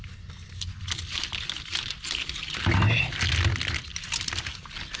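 Small clicks and scraping of a screwdriver prying at a plastic wiring-harness connector to open it, with a louder knock and rattle about three seconds in.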